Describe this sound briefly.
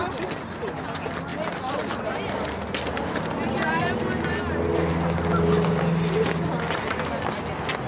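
Indistinct voices of people talking at a distance.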